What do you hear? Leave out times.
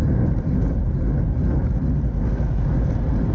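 Steady, muffled low rumble of wind and tyre noise on a bicycle-mounted camera while riding.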